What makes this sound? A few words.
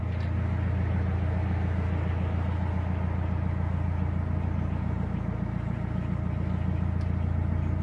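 boat engine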